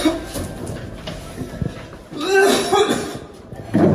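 A person coughing in two bouts, one right at the start and another about two and a half seconds in.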